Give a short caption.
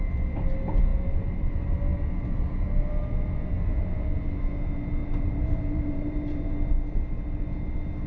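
Inside a Südostbahn RABe 526 electric multiple unit pulling out of the station.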